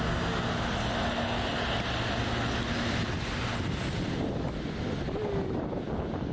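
Wind buffeting the microphone, a loud rumbling rush with a faint steady low hum under it in the first half. The rush eases in its upper range in the last couple of seconds.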